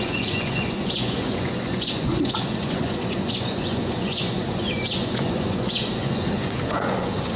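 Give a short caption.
Birds chirping in short, repeated calls, over a steady high insect drone, with faint splashes of water poured from a plastic container onto plants.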